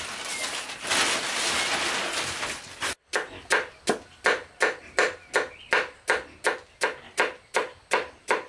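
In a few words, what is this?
knife chopping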